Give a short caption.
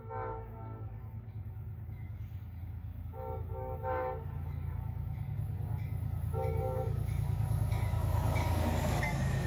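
Amtrak passenger train led by a P32AC-DM locomotive sounding its horn in three separate blasts as it approaches.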